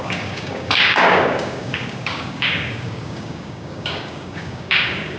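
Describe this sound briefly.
A handful of sharp knocks echoing in a large hall.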